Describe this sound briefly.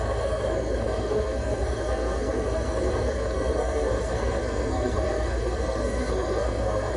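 Jeweler's gas torch flame hissing steadily, heating a sterling silver piece to flow the solder under a bezel.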